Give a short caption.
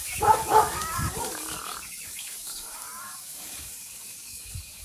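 Animals crying out in several short, wavering, pitched calls that come in clusters, some gliding down in pitch, with a faint high hiss in between.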